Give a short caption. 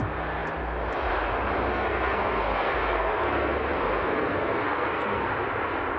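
Jet engines of a landing Boeing 787 airliner, a steady loud roar as it slows on the runway just after touchdown.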